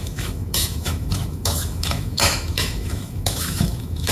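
A spoon stirring wet stuffing mix in a bowl, freshly soaked with warm water to soften it. There are soft scraping sounds and irregular sharp clicks where the spoon knocks the bowl, about five of them standing out.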